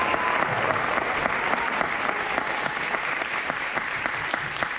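Audience applauding, many hands clapping at once, the clapping slowly dying away toward the end.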